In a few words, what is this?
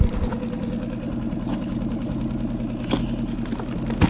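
outboard motor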